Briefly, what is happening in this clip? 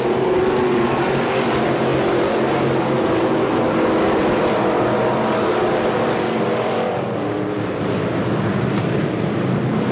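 A pack of dirt-track street stock race cars racing, their engines running hard together.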